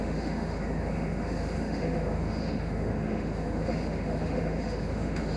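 Narrowboat engine running steadily as the boat cruises, with small birds chirping repeatedly over it. The sound cuts out for an instant near the end.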